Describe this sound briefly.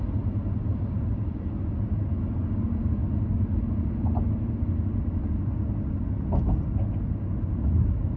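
Car being driven: a steady low rumble of engine and road noise, with a few faint clicks.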